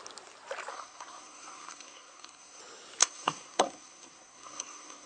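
Kayak paddle strokes: faint swishing and dripping of the blades in the water, with two sharp knocks a little after three seconds in, about half a second apart.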